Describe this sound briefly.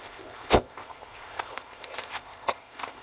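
Rustling and handling noise in a car's back seat.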